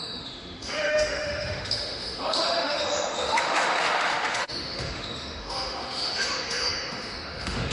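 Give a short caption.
Basketball game on a hardwood court in a reverberant gym: the ball bouncing, shoes squeaking and players calling out.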